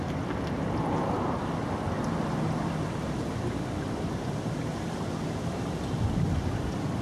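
Steady rushing outdoor noise with a low rumble underneath.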